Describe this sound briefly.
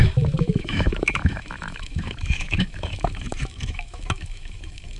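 Underwater sound heard through a camera housing.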